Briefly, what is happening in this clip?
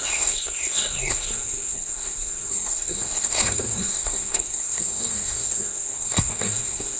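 Steady high-pitched drone of insects.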